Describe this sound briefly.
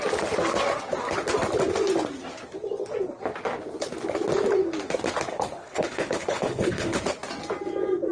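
Domestic pigeons cooing over and over, with splashing and wing-flapping as several bathe in a shallow basin of water.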